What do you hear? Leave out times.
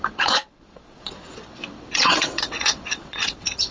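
Metal parts of an angle grinder being dismantled by hand: the cutting disc, steel guard and a bolted steel bracket clink and scrape. The clicks come in two clusters.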